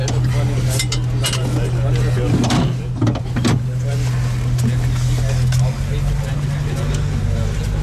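Lamborghini Gallardo Super Trofeo's V10 engine running steadily, heard from inside the race car's cabin as a loud low drone whose pitch dips slightly about five and a half seconds in. A few sharp clicks near a half and two and a half seconds in.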